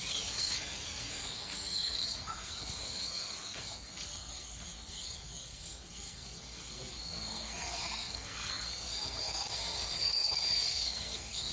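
Several 1:28-scale Mini-Z F1 radio-controlled cars racing, their small electric motors giving a thin high whine that rises and falls in pitch as they accelerate and brake, with a brief louder knock about ten seconds in.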